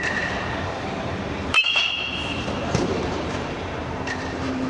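A metal baseball bat striking a pitched ball: one sharp ping with a ringing tone about two seconds in, then a fainter knock a second later.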